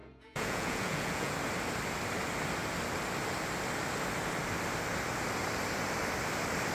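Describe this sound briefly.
Mountain stream rushing over boulders and rock slabs in small cascades, a steady rush of water.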